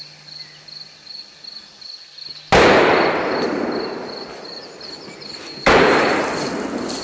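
Two gunshots about three seconds apart, each echoing away through the forest for a second or two, over a steady, evenly pulsing high insect chirping.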